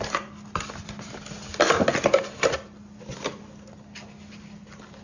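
Cardboard and paper packaging of a webcam being handled: a string of taps, scrapes and rustles as the box and leaflets are moved, busiest and loudest about one and a half seconds in.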